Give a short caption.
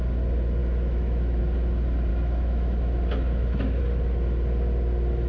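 Skid-steer loader's diesel engine running steadily, heard from inside the cab, with a whine that starts and stops as the arms and bucket are worked.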